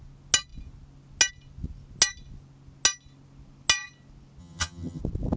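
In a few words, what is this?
hammer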